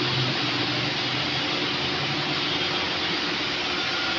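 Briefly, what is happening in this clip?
Steady background noise, an even hum and hiss.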